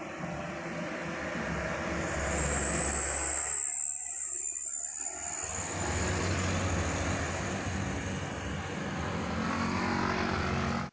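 Loaded sugar-cane truck's diesel engine and tyres passing close by, growing louder as it approaches and goes past, with a high whine through the middle. The sound cuts off abruptly about ten and a half seconds in, leaving quieter road noise.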